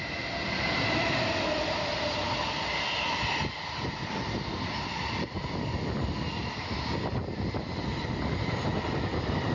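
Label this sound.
freight train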